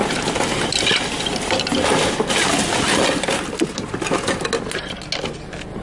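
Junk being handled and moved about in a pile: irregular knocks, clatter and scraping with rustling in between.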